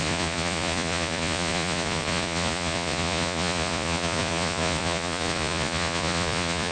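Thi Lo Su, a tall multi-tiered waterfall, rushing steadily: an even, unbroken hiss of falling water.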